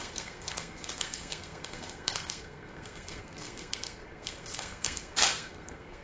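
Foil wrapper of a Pokémon card booster pack crinkling and tearing as it is opened by hand: a run of short, irregular crackles with one louder crackle about four and a half seconds in.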